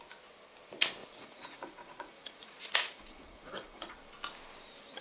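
Small clicks and light scraping of a T-handle screwdriver undoing screws on a plastic LED projector-lens housing, with two sharper clicks about one and three seconds in.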